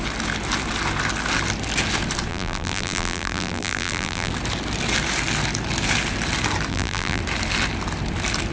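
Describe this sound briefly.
Chicken pieces being tossed by a gloved hand in crispy-fry flour in a steel bowl: irregular soft rustling, crinkling and squishing.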